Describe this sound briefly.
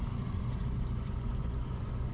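Outboard motor running steadily at trolling speed, a low, even drone.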